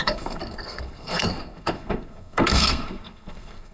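Steel tie-down chains clinking and a lever-type chain binder being worked with a long bar. There is a sharp metal knock about one and a half seconds in, and a louder, heavier clank just under three seconds in.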